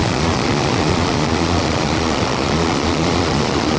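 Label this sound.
waterfall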